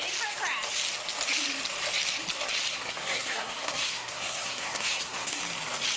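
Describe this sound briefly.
Battery-powered booster of a Hot Wheels Criss Cross Crash track set running, with die-cast cars rattling around the plastic figure-eight track.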